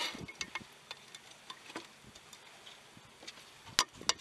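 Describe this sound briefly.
Claw hammer tapping a metal punch held against a conch shell: a run of sharp, irregular taps and clinks, some in quick clusters, as the shell is chipped open to make a horn.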